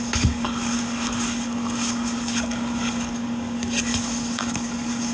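1992 Topps baseball cards being thumbed through one at a time in the hands: soft rustling of card stock with a few light clicks, and one sharper card snap about four and a half seconds in.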